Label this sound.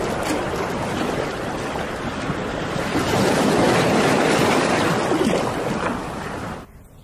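ocean waves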